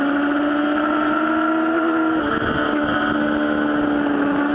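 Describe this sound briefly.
Yamaha R6 sport bike's inline-four engine on a track lap, heard onboard over wind rush. The revs hold and dip with throttle changes through a long corner.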